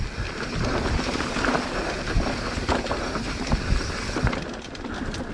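Mountain bike riding over a rough dirt trail: tyres rumbling on the ground, with scattered knocks and rattles from the bike.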